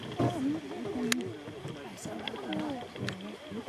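A few sharp, scattered clicks from a bat detector, which turns the bats' echolocation calls into audible clicks, over indistinct talking of several people.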